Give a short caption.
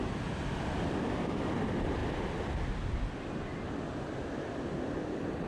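Surf washing onto a sandy beach.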